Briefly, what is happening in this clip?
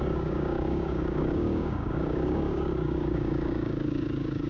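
KTM 500 single-cylinder four-stroke dirt bike engine running under part throttle on a rough trail. Its pitch holds fairly steady, with brief dips a handful of times as the throttle is eased off.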